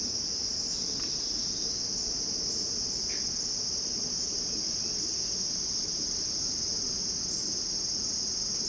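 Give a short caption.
Insect chorus: a steady, high-pitched trilling that runs on without a break.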